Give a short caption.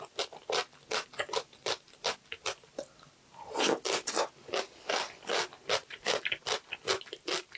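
Close-miked chewing of home-cooked Korean side dishes and rice.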